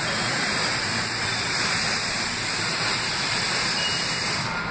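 Westinghouse-Amrail R68 subway train braking into a station: a steady loud rush of wheels and brakes on the rails with a low motor hum underneath. The high hiss cuts off near the end as the train comes to a stop.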